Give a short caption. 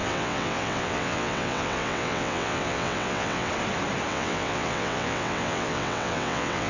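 Steady rushing wind noise over a camera mounted under the wing of a single-engine high-wing light aircraft in flight, with the engine and propeller buried in the hiss. It holds even throughout, with no rise or fall.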